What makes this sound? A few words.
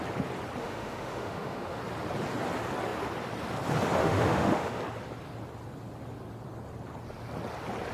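ocean waves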